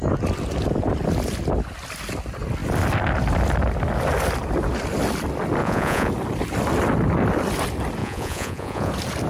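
Wind blowing hard across the microphone in uneven gusts, with a low rumble, over the wash of shallow sea water. The gusts ease briefly about one and a half seconds in, then pick up again.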